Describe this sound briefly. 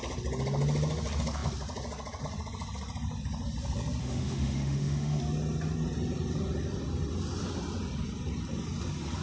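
A car's engine and tyre rumble, heard from inside the cabin while driving slowly.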